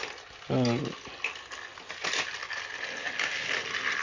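Battery-powered toy Thomas engine running on plastic track into the volcano set, a steady small-motor whir with a few sharp plastic clicks.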